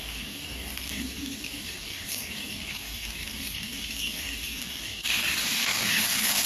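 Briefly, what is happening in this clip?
Light clicks of kitchen handling.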